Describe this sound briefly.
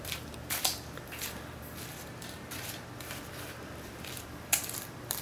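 Footsteps of sneakers on a brick-paver driveway, a run of irregular light clicks and scuffs.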